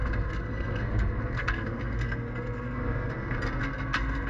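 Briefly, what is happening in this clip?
Toyota Aygo 1.0 rally car's three-cylinder engine running hard on a gravel stage, heard from inside the cabin, with loose stones clattering and knocking against the underside and body throughout. One louder hit comes late on.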